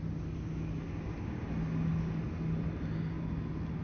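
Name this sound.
traffic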